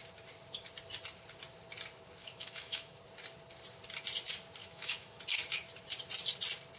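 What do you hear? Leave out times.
Balisong (butterfly knife) being flipped in the hand: a quick, irregular run of metallic clicks and clacks as the handles swing around and strike the tang and each other.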